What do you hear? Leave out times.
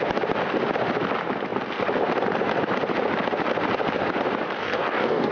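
Fireworks display.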